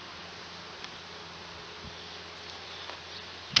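Honeybees buzzing steadily around an open hive, a continuous hum of many bees. A sharp knock comes near the end.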